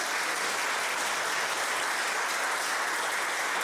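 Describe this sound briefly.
Steady applause from a roomful of people, the choir and audience clapping together.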